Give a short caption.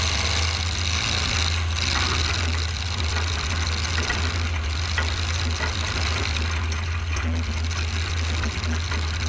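Demolition derby car's engine running loud and steady, heard from a camera mounted on the car's body, with occasional sharp knocks of metal hitting metal.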